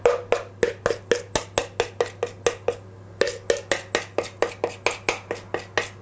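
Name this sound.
spatula scraping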